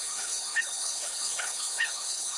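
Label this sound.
insects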